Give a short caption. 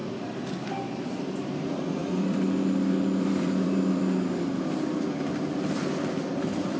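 Cabin sound of a 2009 Orion VII NG diesel-electric hybrid city bus under way: a steady drive hum and road noise with a pitched whine from the hybrid drive.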